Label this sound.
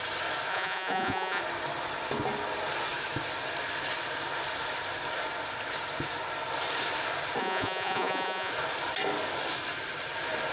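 frying onions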